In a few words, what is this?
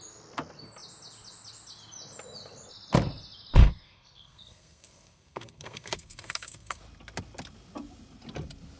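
car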